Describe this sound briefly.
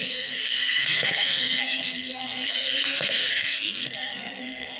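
Plastic wind-up hopping monkey toy running: a steady high whirr from its clockwork gears, with its feet knocking on the surface at uneven intervals.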